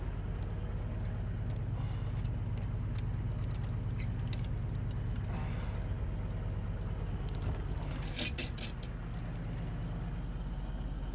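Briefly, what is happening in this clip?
Bucket truck engine running steadily while the boom swings.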